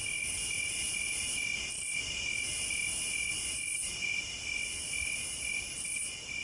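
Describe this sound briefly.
Insects chirping steadily.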